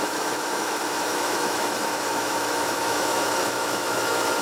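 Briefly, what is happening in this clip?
Car driving along a paved highway: steady engine and tyre noise.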